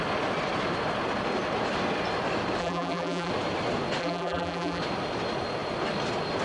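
Freight train rolling past on the rails, a steady rumble of wagons and wheels, with a few sharp clicks as the wheels cross rail joints.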